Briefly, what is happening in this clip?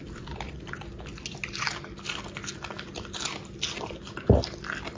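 Dogs crunching and chewing pieces of raw vegetable, a steady run of crisp bites.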